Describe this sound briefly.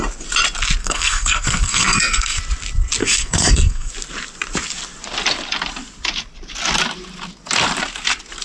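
Scattered clinks, knocks and rustling of hands-on outdoor cooking work: a metal bowl and pot handled on stony ground, and dry sticks moved at a stone fire pit.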